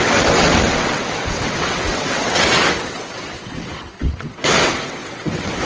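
Plastic tarp rustling as it is dragged and bunched up by hand, in repeated loud swells of crinkling noise with a few dull knocks.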